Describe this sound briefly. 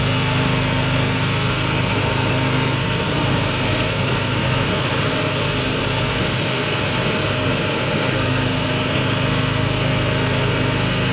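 Water splashing as a soapy wash mitt is wrung out.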